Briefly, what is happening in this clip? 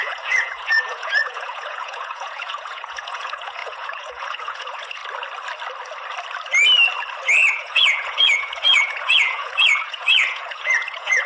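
Green leafbird (cucak ijo) calling.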